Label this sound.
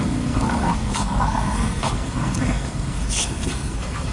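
dog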